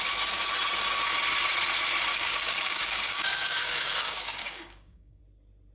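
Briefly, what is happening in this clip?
Electric hand mixer with wire beaters whisking soft curd cheese in a glass bowl.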